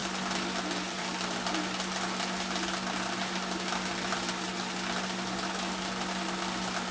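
Planter seed-meter test stand running soybeans: a vacuum blower holding about 17 inches of vacuum hums steadily, under a fine, rapid ticking from seed passing through a vSet Classic meter with a 27-cell corn disc, driven by its vDrive electric motor at about a quarter of full speed.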